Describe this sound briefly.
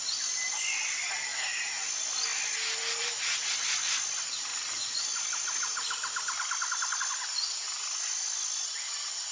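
Rainforest insects and birds.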